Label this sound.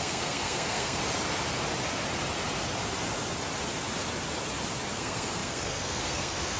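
river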